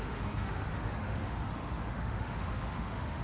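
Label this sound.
truck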